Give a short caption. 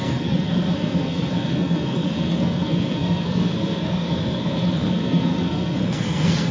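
A steady low mechanical hum with a faint high whine over it, like a fan motor running without a break.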